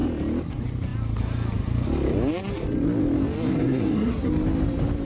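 Motocross bike engine revving under load as it rides, its pitch sweeping up sharply a little past two seconds in and then holding high, with wind rush on the bike-mounted microphone.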